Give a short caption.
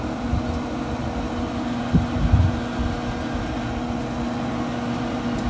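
Pit Boss pellet grill running, its fan giving a steady hum.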